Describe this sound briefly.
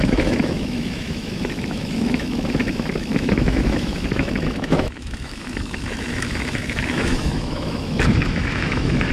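Mountain bike rolling fast down a dirt trail: tyres running over leaves and packed dirt, with the bike rattling over bumps and wind buffeting the helmet-mounted camera's microphone.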